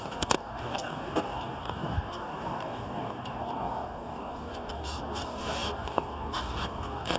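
1991 Fedders 18,000 BTU air conditioner running steadily with a low hum, sounding rough. Scattered clicks and rustles from the camera being handled close by.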